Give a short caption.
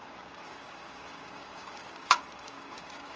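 Screwdriver driving the mounting screws of a duplex receptacle into a metal electrical box: scattered small metallic clicks and scrapes of the tool on the screws and box.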